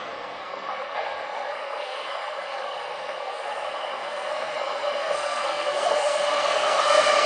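Electric commuter train approaching on the track, its running noise growing steadily louder, with a steady whine over it.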